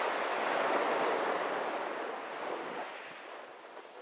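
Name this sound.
sea waves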